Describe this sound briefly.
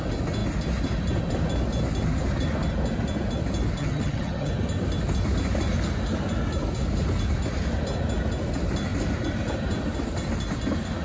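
Freight train cars rolling past at a grade crossing.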